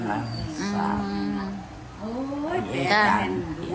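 A woman's voice making drawn-out sounds rather than words: a steady held hum about a second in, then a rising, wavering wail near the end.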